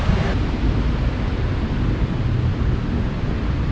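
Wind on the microphone: a steady rushing noise with a fluttering low rumble.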